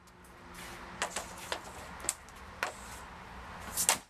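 Hockey stick and pucks on a plastic shooting pad: a few light clicks as the blade pulls and handles a puck, then one sharp, loud crack about four seconds in as the stick strikes the puck in a shot. A steady low rumble sits underneath.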